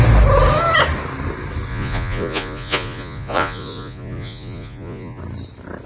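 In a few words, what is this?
cat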